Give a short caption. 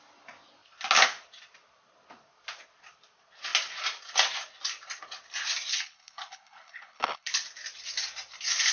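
Kitchen utensils at work in food preparation.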